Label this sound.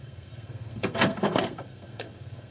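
hand tools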